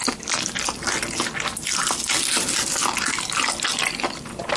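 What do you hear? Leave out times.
Close-miked eating: chewing and slurping stir-fried ramen noodles wrapped in dried laver, with many wet mouth clicks and smacks and the crisp crackle of the dry seaweed.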